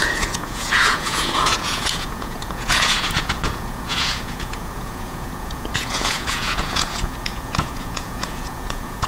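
Soft rustling and flicking of paperback book pages being thumbed through by hand, in short bursts with scattered small clicks.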